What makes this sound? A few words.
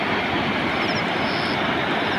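noise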